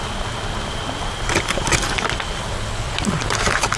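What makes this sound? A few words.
aluminum foil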